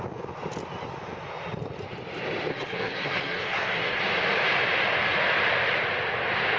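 Boeing 747-400 jet engines on the landing rollout just after touchdown. The rushing engine noise swells from about two and a half seconds in as reverse thrust builds.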